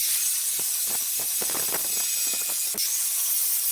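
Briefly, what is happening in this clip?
Handheld angle grinder running and grinding down high spots on a forged O1 tool steel blade, a steady grinding noise with a constant motor whine.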